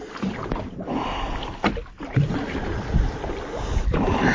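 Wind and water noise aboard a small fishing boat at sea, with a few short, sharp knocks.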